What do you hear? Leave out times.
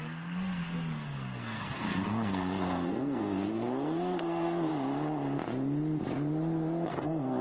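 Mitsubishi Lancer Evolution rally car's turbocharged four-cylinder engine driven hard through a corner, its pitch dropping and rising several times through lift-offs and gear changes, and growing louder as the car comes past.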